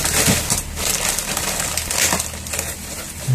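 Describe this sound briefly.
Plastic courier mailer bag and its packing tape crinkling and tearing as the parcel is ripped open by hand, in irregular crackles and sharp rips.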